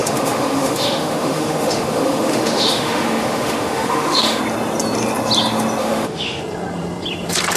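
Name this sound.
bird, squirrel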